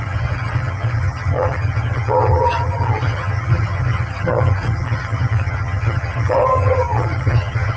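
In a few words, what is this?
dog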